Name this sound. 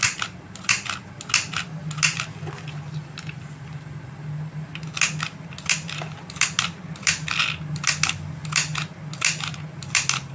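sewing machine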